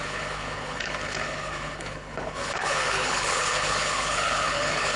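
FPV racing quadcopter (QAV210 frame, ZMX 2300kv brushless motors on 5-inch props) flying, a wavering propeller whine echoing through a large empty hall. There are a few sharp ticks between a half and two and a half seconds in, and the whine gets louder about two and a half seconds in.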